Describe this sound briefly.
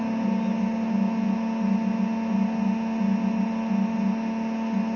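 A steady low hum with several held tones, like electrical mains hum.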